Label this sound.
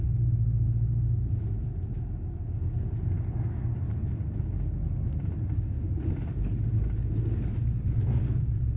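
bus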